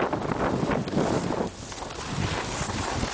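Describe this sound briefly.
Skis sliding and scraping over packed snow on a downhill run, mixed with wind rushing over the microphone; the noise swells and fades again and again.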